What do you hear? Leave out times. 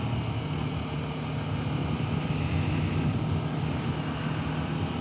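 Sport motorcycle's engine running while riding, its pitch rising and falling as the revs change, over steady road and wind noise.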